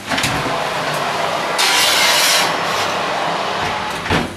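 A metal baking pan of chicken wings slid into an electric oven: a scraping rush as it goes onto the rack, loudest for about a second near the middle, then the oven door shutting with a knock near the end.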